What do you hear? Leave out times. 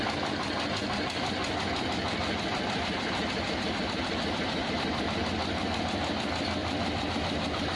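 Homemade grandong dump truck's engine idling steadily with a fast, even pulse.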